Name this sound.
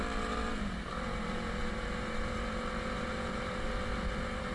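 motorcycle engine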